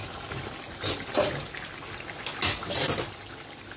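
Vegetables bubbling in oil in pans on a stove, with a few loud clattering knocks of cookware or utensils being handled, once about a second in and again a little before three seconds.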